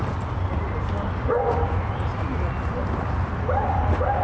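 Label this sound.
dog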